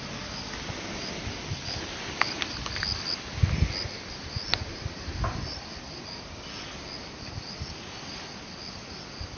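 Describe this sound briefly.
Autumn insects chirping outdoors, short high chirps repeating in quick runs.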